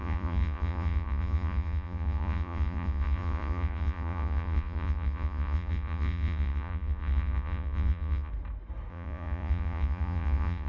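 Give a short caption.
V8-engined Mitsubishi Pajero off-road racer driving hard along a dirt bush track: the engine runs loud and steady, under a heavy low rumble from the bonnet-mounted camera's microphone.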